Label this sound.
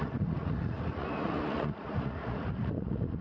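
wind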